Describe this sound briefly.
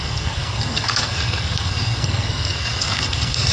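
Scattered short crackles and clicks over a steady low rumble.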